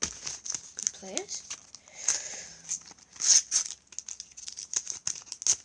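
Crinkling and rustling of a sticker packet wrapper and stickers being handled: a quick irregular run of crackles, with louder crinkles about two and a half and three and a half seconds in.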